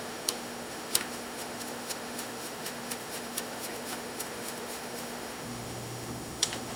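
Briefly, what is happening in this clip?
Small metallic clicks and ticks as a brake-line banjo bolt with new crush washers is threaded by hand into a motorcycle's front brake master cylinder.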